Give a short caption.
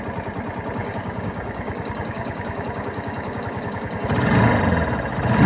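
A 2016 Genata Gen Moto XRZ 125's four-stroke 125 cc engine idling steadily.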